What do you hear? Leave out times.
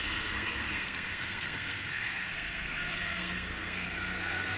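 Go-kart engine heard onboard, running continuously with its pitch rising and falling as the kart accelerates and slows through the corners.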